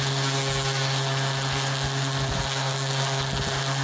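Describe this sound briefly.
DeWalt orbital sander running steadily with a 220-grit pad on a wooden axe handle: a constant motor hum under the hiss of sandpaper on wood.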